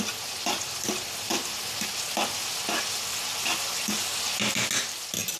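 A utensil knocking against a pot as ramen noodles are stirred, about two knocks a second, with a quick run of sharper knocks near the end, over the steady sizzle of chicken frying in a pan.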